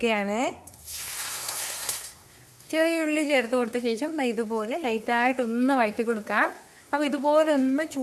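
Sliced shallots tipped into hot oil in a kadai, sizzling for about a second and a half a little over half a second in. A woman's voice runs through the rest and is louder than the sizzle.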